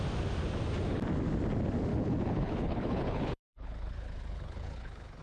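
Rushing water of a forest waterfall, a loud steady rush that cuts off suddenly about three and a half seconds in. It gives way to the low, steady running of a Mahindra Thar's engine.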